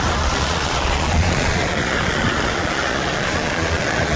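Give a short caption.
City traffic passing on a snowy street: the hiss of several vehicles' tyres swelling and fading as each goes by, with low engine rumble.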